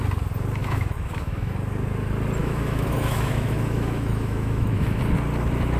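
Motor vehicle engine running steadily under way, with road noise; its note shifts lower near the end.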